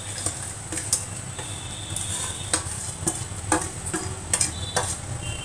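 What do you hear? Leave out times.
Wheat flour roasting in ghee in an aluminium kadhai, faintly sizzling over a steady low hum. Scattered light clicks and taps sound as crushed dry fruits are tipped in from a steel bowl.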